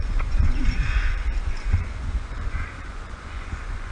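Rumbling wind and rubbing noise on a helmet-mounted camera as a climber moves up a granite crack. A short harsh, call-like sound comes about half a second in and is the loudest moment.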